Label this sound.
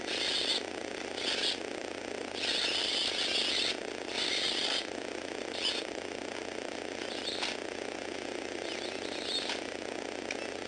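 toy motor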